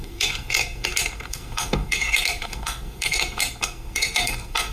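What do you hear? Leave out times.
A box wrench clicking and tapping against a steel locking nut and bracket while the nut is loosened off the deflector's mount: short, light metal clicks in quick runs of three or four.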